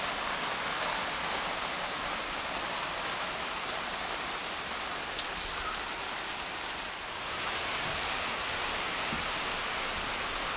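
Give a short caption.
Heavy rain pouring steadily: a dense, even hiss with a few louder drips standing out.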